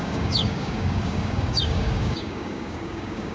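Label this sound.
bird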